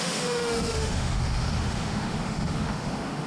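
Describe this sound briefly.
Electric RC model Spitfire's motor and propeller whining as it flies past.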